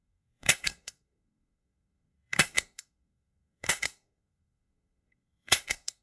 Taurus G2c Dry Trigger Pull
Dry firing my 9mm Taurus G2c. Multi-Purpose. Recorded indoors using a Blue-Yeti microphone. Cleaned in Audacity.
military, foley, dry, shooter, snap, trigger, dry-fire, Taurus, gun, glock, 9mm, pull, police, switch, out-of-ammo, reload, pistol